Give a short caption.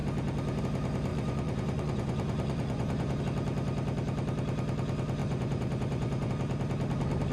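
Railside railcar shaker vibrating a steel hopper railcar to shake sand out through the bottom gate.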